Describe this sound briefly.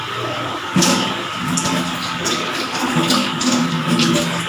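A perforated steel ladle stirring melted palm sugar syrup in a steel wok: liquid sloshing.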